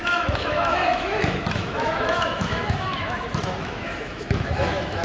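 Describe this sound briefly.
Players' voices calling and chatting, with scattered dull thuds of a volleyball being hit and bouncing on the court floor in a large hall.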